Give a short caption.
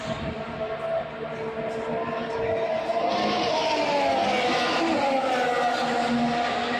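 Formula 1 cars' turbo V6 engines passing at speed along the main straight one after another, each high engine note falling in pitch as the car goes by.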